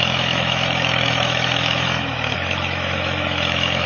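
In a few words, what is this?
tractor engine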